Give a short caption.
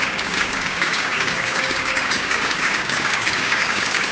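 Large theatre audience applauding at a curtain call: dense, steady clapping that holds at an even level throughout.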